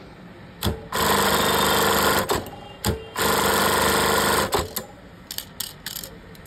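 Industrial lockstitch sewing machine running in two short, steady bursts of about a second each, each start and stop marked by a sharp mechanical click, then a few lighter clicks near the end.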